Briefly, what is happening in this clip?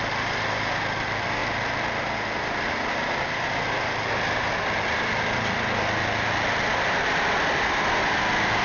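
Red two-stage snowblower's small engine running steadily while it clears snow.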